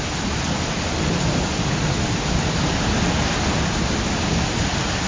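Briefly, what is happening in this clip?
Steady rain of a thunderstorm, with low rumbles of thunder swelling and fading now and then.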